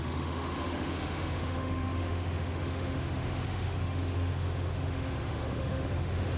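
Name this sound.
diesel locomotive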